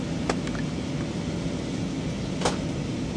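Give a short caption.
Steady low rumble of cabin noise inside an Airbus A320 on descent: engine and airflow noise from its IAE V2500 engines, heard from a seat behind the wing.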